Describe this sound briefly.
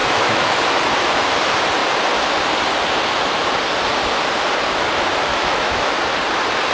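Ocean surf breaking on the offshore reef, a steady wash of wave noise.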